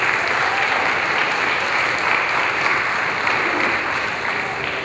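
Audience applauding steadily, dying down slightly near the end.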